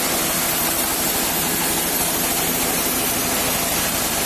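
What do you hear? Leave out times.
Bell 206 helicopter running steadily: its turboshaft engine and two-bladed rotor, with a thin high-pitched turbine whine over a low engine drone, holding the same level throughout.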